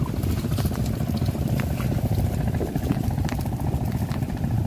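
Scattered light clicks and rustles of a split-bamboo shrimp trap being lifted out of wet grass and tipped over a plastic crate, over a steady low rumble of rain and wind on the microphone.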